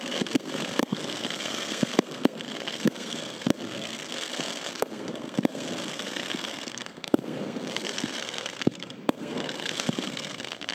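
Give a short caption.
Heron PSP 1-22 fireworks battery, a 20-shot calibre 30 cake, firing its shots in quick succession: many sharp bangs over a continuous crackling hiss.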